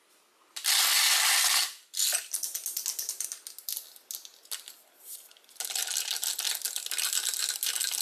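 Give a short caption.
Air-fried sweet potato fries and chicken fries tipped from a parchment paper liner onto a ceramic plate: crinkling paper and crisp fries clattering onto the plate, in repeated bursts with a few sharp clicks before them.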